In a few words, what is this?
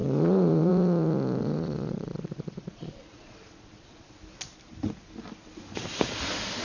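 cat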